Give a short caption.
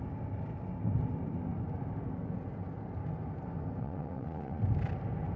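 Car cabin noise while driving on a highway: a steady low rumble of tyres and engine.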